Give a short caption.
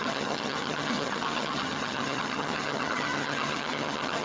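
Steam locomotive working a train of coaches away, its exhaust beating rapidly over the hiss of steam and the rumble of coach wheels on the track, with a steady hum underneath. The sound fades slowly as the train draws away.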